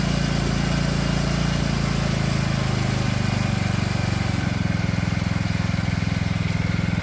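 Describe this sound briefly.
Cub Cadet XT1 lawn tractor's 547cc MTD single-cylinder engine running steadily after starting, now that the loose wires to its anti-backfire fuel solenoid are reseated.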